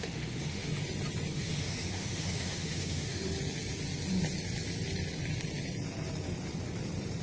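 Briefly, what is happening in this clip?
Marbled beef steaks sizzling on a hot flat steel griddle, a steady frying hiss.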